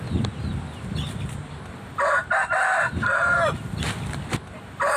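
Rooster crowing: after a low rumble, a loud cock-a-doodle-doo about two seconds in, two short notes and then a long drawn-out one, with a second crow starting near the end.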